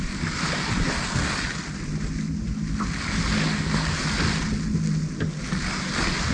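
A boat's motor humming steadily at a low pitch, under the hiss of wind and water that swells and fades every second or two.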